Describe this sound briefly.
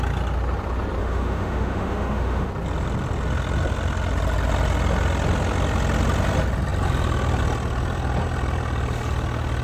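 A tractor engine idling steadily, its note shifting a few times along the way; it is an engine sound laid over the toy-tractor footage, not the toys themselves.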